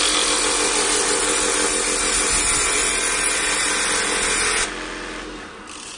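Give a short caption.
Turning tool cutting a spinning mastic-wood blank on a wood lathe: loud hissing, scraping cuts over the lathe motor's steady hum.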